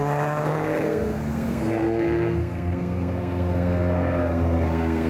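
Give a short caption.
Cars accelerating past one after another, their engines revving up and dropping back at each gear shift, over the hiss of tyres and passing traffic.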